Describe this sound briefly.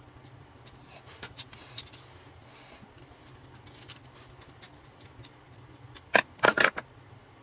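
Metal tools and parts clinking and being handled with faint scattered clicks.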